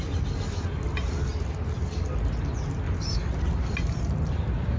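Two faint light clicks, about a second in and near four seconds, as metal tongs set skewered kebabs down on a ceramic platter, over a steady low background rumble.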